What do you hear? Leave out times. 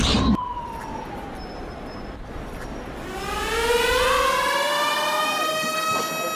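An emergency-vehicle siren wailing in long rising and falling sweeps.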